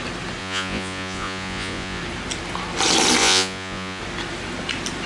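A person slurping thick ramen noodles: one long wet slurp about two and a half seconds in, with a few light clicks of chopsticks against the bowl before and after.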